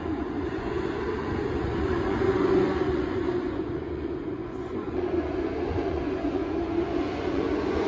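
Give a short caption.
Formula 1 cars running at high revs on the circuit: a loud, continuous engine drone that grows louder a few times as cars go by.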